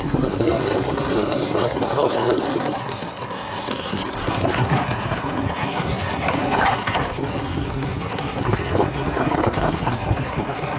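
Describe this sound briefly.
Small boat's motor running steadily under way, with wind buffeting the microphone.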